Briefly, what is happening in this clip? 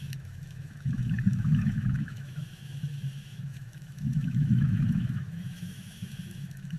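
Scuba diver breathing underwater through a regulator in a steady rhythm.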